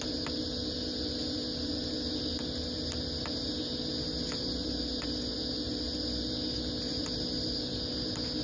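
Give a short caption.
Wood fire crackling in an outdoor fireplace, with scattered sharp pops at irregular moments, over a steady background hum.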